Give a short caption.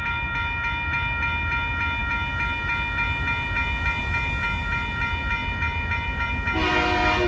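Level crossing bells ringing rapidly and steadily as the crossing lights flash, over a low rumble.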